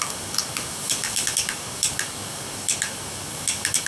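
A string of faint, sharp, irregular clicks over near silence, bunched most densely about a second in, like typing on a keyboard.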